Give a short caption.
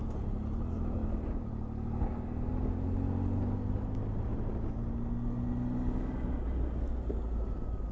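Tiger adventure motorcycle's engine running steadily at low road speed, its pitch rising and falling slightly as the throttle changes, with road and wind noise from the rider's position.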